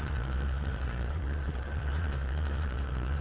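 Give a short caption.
Boat engine running with a steady low drone, with wind and water noise over it.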